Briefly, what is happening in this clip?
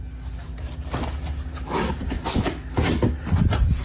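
Cardboard box flaps and packing being handled and rustled during unboxing.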